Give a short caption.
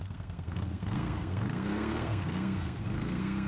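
ATV (quad) engines running as the quads drive off over snow.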